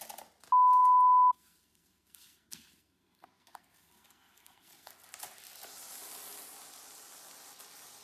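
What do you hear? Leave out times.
Plastic cling wrap crinkling and tearing as it is pulled off the roll and smoothed over a stone countertop.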